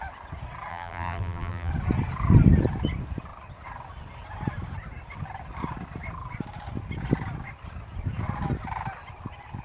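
Large flock of waterbirds calling over flooded fields, a dense, continuous chorus of short overlapping calls. Low rumbles hit the microphone throughout, loudest about two and a half seconds in.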